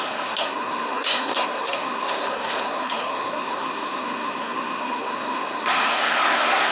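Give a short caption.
Electric heat gun running in spells.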